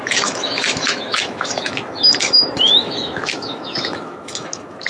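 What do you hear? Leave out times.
Footsteps crunching in snow at a walking pace.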